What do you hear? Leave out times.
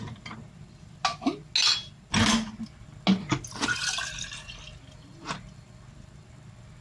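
Steel auger bits clinking and scraping against a plastic bottle and a stainless-steel sink as they are tipped out of their vinegar soak, with liquid splashing.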